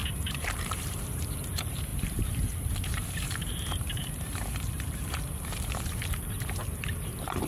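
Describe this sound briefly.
Bare hands scooping and squelching through thick wet mud, with irregular wet clicks and slaps.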